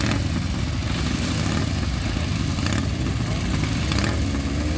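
Motorcycle engines running with a steady low rumble.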